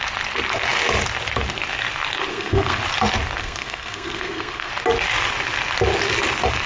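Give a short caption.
Shrimp, bow-tie pasta and peas sizzling in a frying pan as a spatula stirs them, with scattered scrapes and taps of the spatula against the pan.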